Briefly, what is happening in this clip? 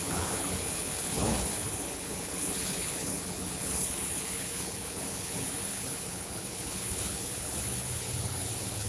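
Compressed-air spray gun hissing steadily as it sprays a paint finish coat onto a wooden slab.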